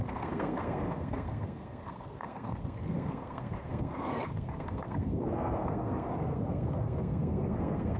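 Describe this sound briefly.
Wind buffeting the microphone of a bike-mounted action camera over the rumble and rattle of a mountain bike's tyres rolling downhill on loose gravel and dirt.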